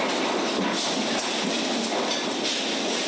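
Storm-force wind from Tropical Cyclone Seroja blowing in a loud, steady roar, with loose debris knocking and rattling in it. The roar eases a little near the end.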